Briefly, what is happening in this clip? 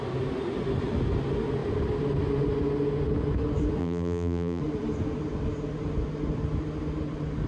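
Alstom NS-93 rubber-tyred metro train running between stations, heard from inside the car: a steady hum of several tones from the traction motors over continuous rolling noise.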